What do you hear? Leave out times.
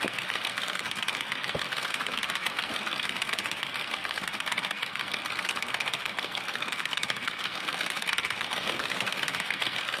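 A string of HO-scale coal cars rolling past on model track: a steady rattle of wheels on rail, with fast, even clicking.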